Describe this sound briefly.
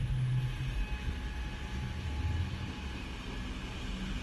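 A glass-bottom tour boat running at speed: its engines give a steady drone while wind buffets the microphone in gusts, with the rush of the wake underneath.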